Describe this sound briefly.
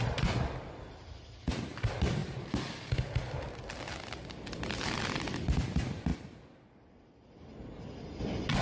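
Fireworks display.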